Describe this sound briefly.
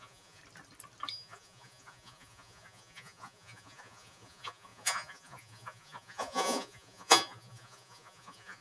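Fish in yellow spice sauce simmering faintly in an aluminium wok.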